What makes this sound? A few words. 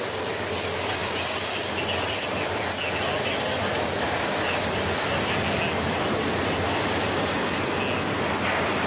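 freight train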